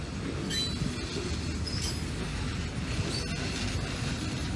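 Freight boxcars rolling slowly over the track during a shoving move: a steady low wheel rumble, with brief high wheel squeals and clinks a few times.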